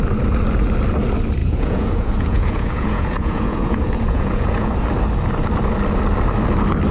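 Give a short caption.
Mountain bike rolling fast downhill on a rough, rutted dirt road with loose stones: wind buffeting the microphone over tyre noise, with frequent knocks and rattles from the bike as it jolts over the bumps.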